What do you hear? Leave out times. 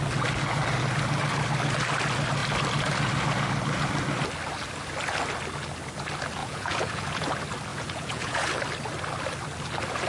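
Steady low drone of a ship's engine, with wind and water noise over it.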